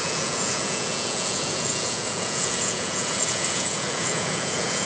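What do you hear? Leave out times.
UH-60J rescue helicopter's twin turboshaft engines starting up: a steady turbine whine and rumble.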